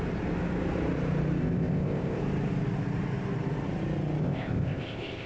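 A motor vehicle's engine passing by, swelling to its loudest about two seconds in and then fading away.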